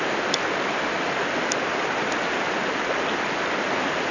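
A disposable lighter's flint wheel is struck three times, giving small sharp clicks, and it fails to light: the lighter is a dud. Under it runs a steady rushing background noise.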